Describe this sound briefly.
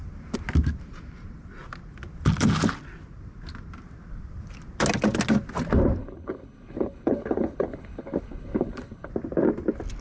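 Scattered knocks, rattles and scrapes of fishing gear being handled in a small boat.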